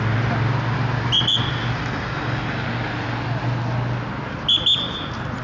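Traffic police officer's whistle blown in two quick double toots, a few seconds apart. Under them runs a low steady engine hum from waiting traffic that weakens about four seconds in.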